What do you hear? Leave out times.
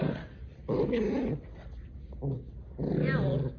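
Small dog play-growling in a series of short, rough bursts as it tussles with a child's hands.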